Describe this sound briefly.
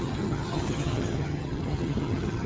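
Freight train of open-top hopper cars rolling past close by: a steady rumble of steel wheels on the rails, with a few sharp clicks and clanks.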